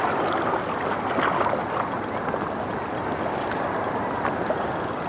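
Water washing and lapping gently, a steady even wash, with faint light ticks over it.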